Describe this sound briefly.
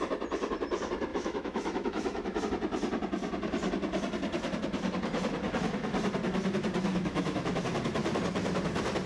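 Ex-LMS Ivatt 2MT tank locomotive No. 41312 working a train under steam, with sharp, evenly spaced exhaust beats. The beats grow steadily louder as the engine approaches.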